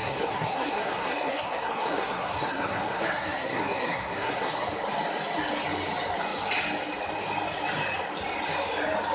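Steady gym background noise, with a short metallic clink about six and a half seconds in.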